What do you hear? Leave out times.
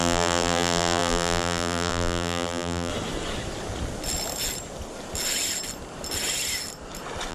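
Sea waves washing on the shore, with wind buffeting the microphone.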